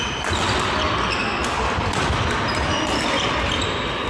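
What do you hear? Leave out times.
Doubles badminton in a large, echoing sports hall: rackets striking the shuttlecock in sharp cracks again and again, over a steady bed of indistinct voices from players on the other courts.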